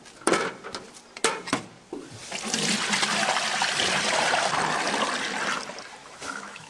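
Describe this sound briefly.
Clattering and knocks of food-stall kitchen work.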